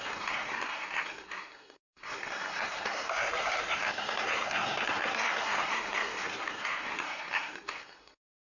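Crowd applauding, a dense steady clapping that breaks off for a moment about one and a half seconds in, resumes, and fades out shortly before the end.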